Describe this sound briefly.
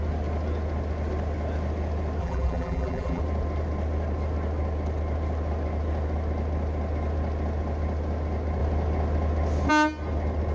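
Diesel-electric shunting locomotive Y133 running with a steady low drone as it moves slowly.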